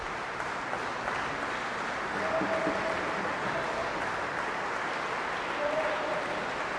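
Concert hall audience applauding steadily after the orchestra's final chord.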